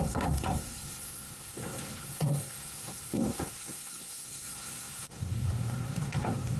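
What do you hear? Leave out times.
Curry frying in a pan, sizzling steadily while a utensil stirs and knocks against the pan.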